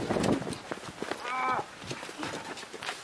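People pushing a car stuck in snow: a flurry of boots scuffing and jackets rustling against the car, then a single short strained call about one and a half seconds in.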